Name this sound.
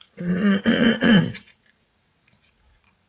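human voice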